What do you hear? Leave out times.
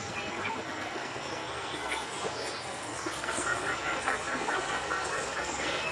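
Tropical forest ambience.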